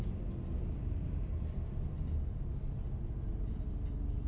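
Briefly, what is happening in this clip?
A 1998 New Flyer C40LF transit bus heard from on board while driving.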